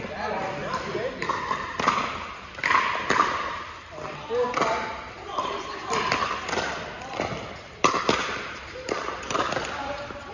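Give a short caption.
Pickleball paddles striking a hard plastic pickleball in rallies: sharp pops at irregular intervals, some coming in quick runs. They ring in a large indoor hall over people's voices talking.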